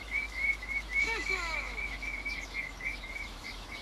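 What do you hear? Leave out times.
Insect chirping.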